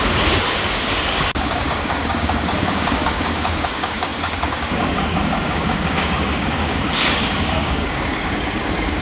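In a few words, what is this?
machinery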